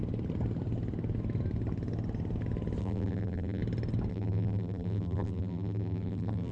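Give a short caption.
An engine running steadily at idle, a constant low hum, with a few faint scattered clicks.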